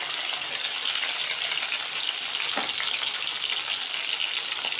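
Garlic cloves sizzling in hot oil in a wok with dried red chillies and peppercorns, a steady frying hiss. Two sharp knocks, about halfway and near the end, as a perforated spatula starts stirring in the pan.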